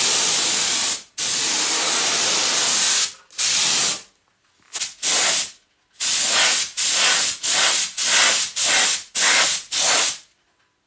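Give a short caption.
Paint spray gun spraying grey paint onto a motorcycle mudguard.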